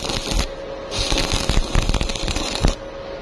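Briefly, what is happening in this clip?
Stick (arc) welder laying short tack welds on a steel door hinge and pipe.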